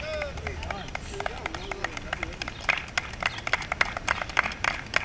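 Indistinct voices of a group outdoors, with many quick, irregular sharp taps of footsteps from people running drills, growing busier from about a second in.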